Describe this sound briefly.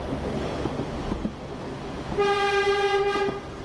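Narrow-gauge diesel-hauled train running, heard from the rear of an oil tank wagon.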